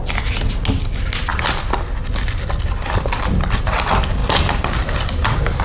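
Paper postal envelope being torn open by hand: a stream of short crackling rustles and rips as the paper is pinched, crinkled and torn.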